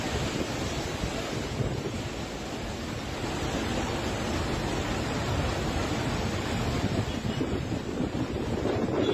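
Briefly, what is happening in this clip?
Muddy floodwater rushing down a steep hillside in a steady torrent, with wind buffeting the microphone.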